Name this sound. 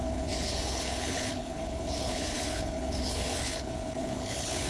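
wire wheel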